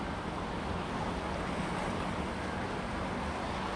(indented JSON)
{
  "title": "落日亭, Hsiao Liouciou Island - On the coast",
  "date": "2014-11-01 13:39:00",
  "description": "On the coast, Wave and tidal\nZoom H2n MS+XY",
  "latitude": "22.32",
  "longitude": "120.35",
  "altitude": "11",
  "timezone": "Asia/Taipei"
}